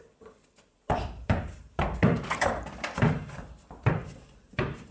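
A series of dull thuds and knocks, roughly one every half second to a second, starting about a second in.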